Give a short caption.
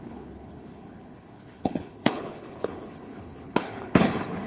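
Aerial fireworks shells bursting at a distance: about nine sharp bangs in uneven clusters, each trailing off in a long echo.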